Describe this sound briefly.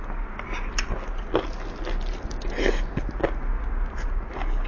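Close-miked eating sounds: a man chewing and biting boiled pork ribs, with many short wet mouth clicks throughout.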